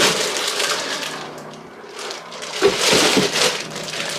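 Thin plastic bag crinkling and rustling as it is handled, in two spells: one at the start and a louder one about three seconds in.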